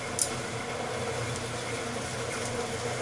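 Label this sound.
frying pan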